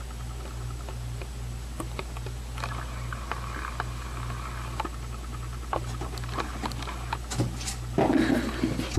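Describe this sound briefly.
A kitten playing with cardboard toys on carpet: scattered light scuffs and clicks, and two spells of rustling and knocking.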